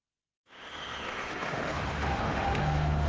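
Live concert sound fading in from silence: faint audience noise with a brief high whistle near the start and a low steady drone from the stage sound system, slowly growing louder.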